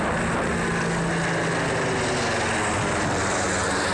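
Apache attack helicopter flying close overhead: a steady, loud noise of rotor and turbines, with a low hum that fades about halfway through.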